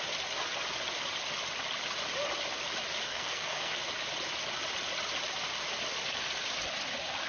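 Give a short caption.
Running water.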